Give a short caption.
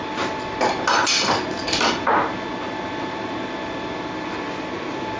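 Steel bar clamps clanking and knocking against a steel bar on a metal workbench as they are set in place, in irregular clusters of sharp metallic knocks.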